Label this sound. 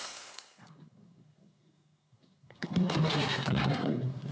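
camera handling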